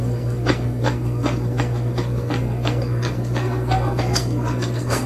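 Close-up chewing and wet mouth clicks of a person eating a mouthful of fried chicken and rice, in quick irregular smacks, over a steady low hum.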